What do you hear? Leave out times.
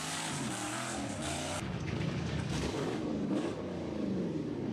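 Off-road rock buggy's engine revving hard under load as it climbs a steep rutted hill, the pitch rising and falling over and over with a few brief drops as the throttle lets off.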